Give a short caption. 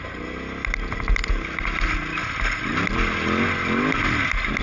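Kawasaki KFX ATV engine revving up and down again and again as the quad is ridden over lake ice and through dry reeds, with frequent sharp knocks and rattles from the bumps.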